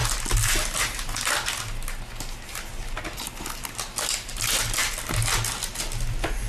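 Upper Deck SP Authentic hockey cards being handled and slid onto a stack: a run of soft, faint paper rustles and swishes, one every second or so.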